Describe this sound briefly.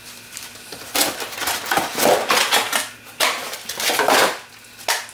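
Handling noise from unboxing a leaf blower: the hard plastic housing of the Ryobi gas jet fan blower knocks and scrapes against its cardboard box, with irregular rustling and clatter as it is lifted out.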